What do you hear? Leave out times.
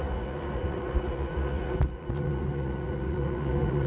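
Cabin noise of a taxiing Boeing 737-800, its CFM56 engines giving a steady hum with a thin whine over a low rumble.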